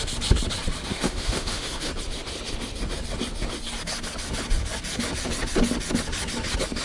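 A medium-grade Scotch-Brite pad scrubbed back and forth over a car wheel trim in rapid, even strokes, scuffing off dirt and shine to key the surface so new paint will stay on.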